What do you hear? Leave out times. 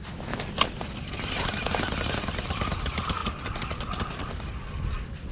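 Wind rumbling on the microphone.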